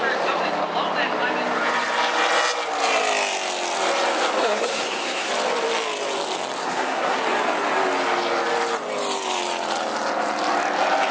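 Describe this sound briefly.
A pack of late model stock cars racing on an oval, their V8 engines running hard, with the pitch of several engines rising and falling as they pass and overlap.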